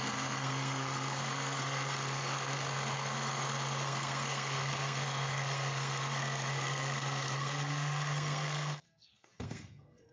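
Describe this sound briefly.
Electric countertop blender blending a jar of oats and milk.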